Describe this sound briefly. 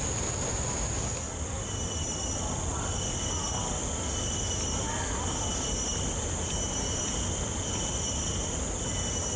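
Insects calling in a steady, high-pitched chorus.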